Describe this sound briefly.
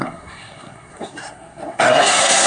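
Iron balusters clank and knock as they are set in a DeWalt abrasive chop saw fitted with a metal-cutting blade.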